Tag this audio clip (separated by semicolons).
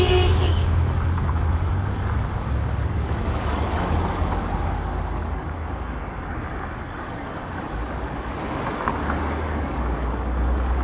Street; City; Country; Traffic; Highway